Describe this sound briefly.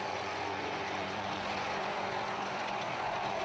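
A tank's engine running steadily amid the noise of a large crowd in the open.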